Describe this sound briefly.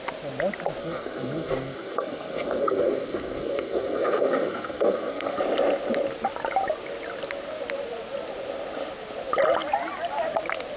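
Muffled underwater sound picked up by a camera in a waterproof housing: water gurgling and sloshing around it.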